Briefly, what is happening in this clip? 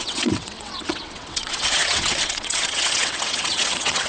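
Water poured from a pot into a wide shallow iron pan of pork back bones and seasoned dried radish greens.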